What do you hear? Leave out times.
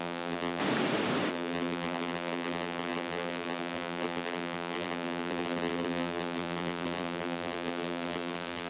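Rushing water of a waterfall, a steady noise without any tune or rhythm.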